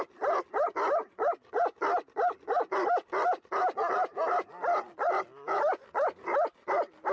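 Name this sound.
dog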